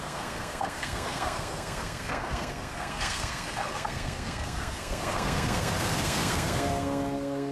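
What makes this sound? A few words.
ship horn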